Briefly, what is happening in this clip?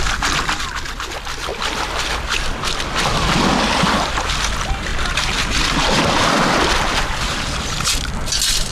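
Long-handled metal sand scoop digging into wet sand in shallow surf, with water sloshing and sand and shells clicking against the metal.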